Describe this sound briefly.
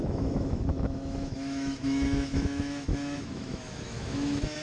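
Small two-stroke dirt bike engine running at high revs while riding.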